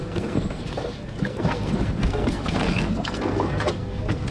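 Yamaha 300 outboard idling with a steady low hum, under water splashing and a scattered run of sharp clicks and knocks that is busiest in the middle.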